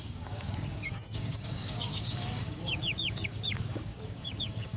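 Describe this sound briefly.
Young chickens peeping: short, high, falling chirps in quick runs of three or four, repeated through most of the stretch. A few sharp knocks break in.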